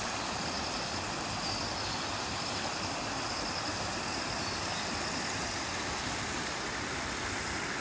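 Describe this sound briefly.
Floodwater rushing across a road, a steady, even rushing noise.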